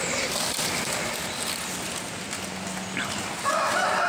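A rooster crowing once: a long, drawn-out call that starts near the end. It is preceded by faint rustling and a couple of light clicks.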